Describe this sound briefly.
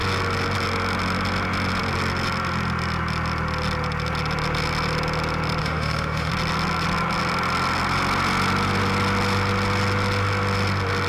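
Motorcycle engine running steadily under way, heard from the bike itself, its pitch rising and falling gently a few times as the throttle is eased on and off, over a constant rush of wind and road noise.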